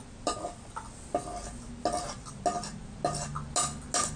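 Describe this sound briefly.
Irregular clinks and knocks of dishes being handled: a metal frying pan, plates and utensils tapping and scraping against each other, with a dozen or so sharp clinks.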